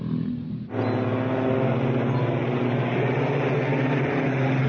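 Diesel semi-truck engines running hard under full throttle, cutting in abruptly about a second in as a steady loud drone.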